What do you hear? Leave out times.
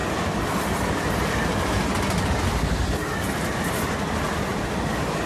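Amtrak Cascades Talgo passenger cars rolling past: a steady rumble of wheels on rail with occasional faint clicks.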